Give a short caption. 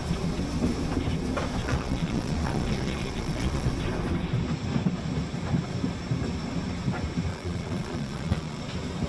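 Narrow-gauge steam locomotive hauling a train: rhythmic exhaust chuffs over rail clatter.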